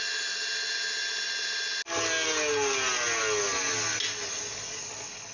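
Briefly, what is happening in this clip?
Electric stand mixer running at medium speed, its flat beater creaming butter, sugar, egg and coffee in a steel bowl.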